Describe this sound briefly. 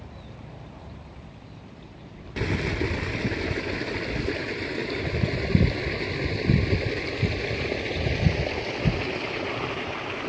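Wind on the microphone.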